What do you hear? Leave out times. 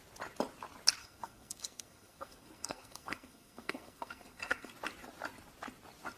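Close-up eating sounds of cheese tteokbokki.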